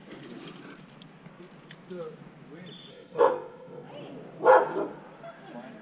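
A dog barking twice, two short loud barks about three and a half and five seconds in.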